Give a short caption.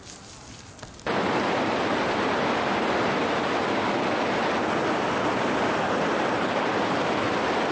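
Campfire wood crackling and popping in a fire ring, many sharp small cracks over a soft hiss.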